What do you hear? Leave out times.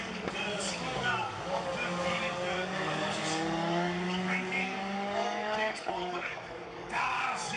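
Rallycross race cars running on the track, their engines revving up and falling back through the gears, over a steady noise of engines and tyres.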